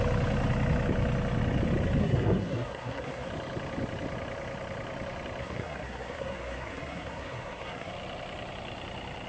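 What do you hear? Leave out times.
The Yanmar diesel engine of a John Deere 35D mini excavator idling steadily.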